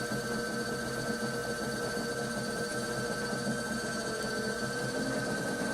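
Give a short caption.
Electric pottery wheel spinning at speed: a faint, steady motor hum with a thin high whine.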